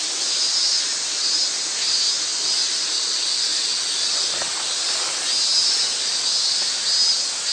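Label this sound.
cicada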